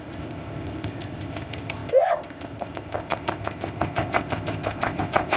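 Wire whisk beating pancake batter in a bowl, the wires clicking against the bowl several times a second. A brief voice sounds about two seconds in.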